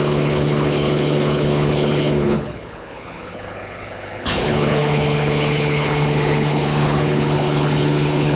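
Pressure washer running: a steady motor hum under the hiss of the water spray. It drops out about two and a half seconds in for about two seconds, then comes back unchanged.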